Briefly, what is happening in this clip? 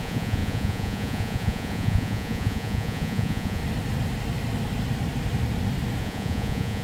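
Furnace blower driven by a newly fitted PSC (permanent split capacitor) motor, which replaced an ECM motor, running steadily on its first test: a constant rush of air with a faint steady hum.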